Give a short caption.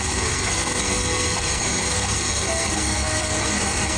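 KitchenAid Artisan stand mixer running steadily, its flat beater turning through cake batter.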